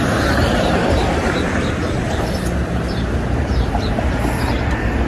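City bus engine running with a steady low rumble as the bus pulls in to the stop and opens its front door. Over it come short high chirps, about three a second, that die away about four seconds in.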